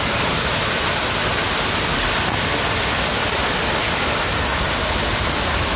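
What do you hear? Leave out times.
Steady rushing of a small waterfall cascading over rocks.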